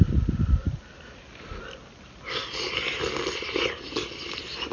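Close-miked wet eating sounds: biting into and chewing a sauce-coated shrimp, a dense run of moist clicks and crackle starting about two seconds in. Near the start, about a second of low bumps.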